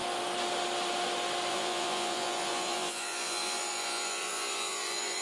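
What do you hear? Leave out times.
Sliding table saw running with a steady whine, its blade rasping through thin wooden strips as they are pushed past it.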